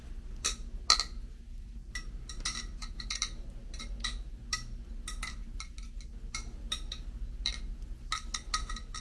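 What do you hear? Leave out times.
Serif balisong being flipped: quick, irregular metallic clicks and clacks as the handles swing around and strike each other, each with a short ring.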